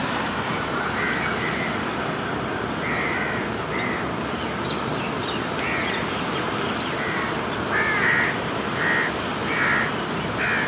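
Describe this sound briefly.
Crows cawing again and again, short calls repeating through the whole stretch over a steady background hiss.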